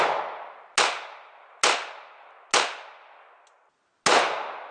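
Five 9mm pistol shots, each trailing off with a short echo: four from a Kahr CM9 about a second apart, then, after a pause, a shot from a Glock 43.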